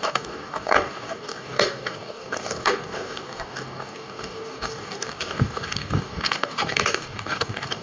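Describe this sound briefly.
American Pit Bull Terrier gnawing and chewing a raw meaty bone.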